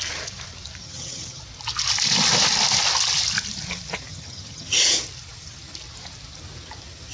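Monkeys splashing in a shallow rocky stream: a loud splash about one and a half seconds in, and a shorter splash about four and a half seconds in.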